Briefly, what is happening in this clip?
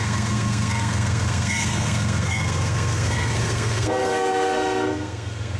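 CSX diesel freight locomotives approaching and passing, engines running with a steady low drone.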